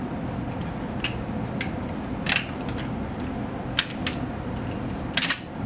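Plastic Panduit wiring-duct cover being pressed onto its slotted duct, snapping into place in a run of short sharp clicks, the loudest a quick pair near the end.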